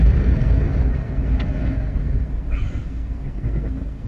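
Airflow buffeting an action camera's microphone in flight under a paraglider: a steady, rumbling wind noise that swells and fades a little.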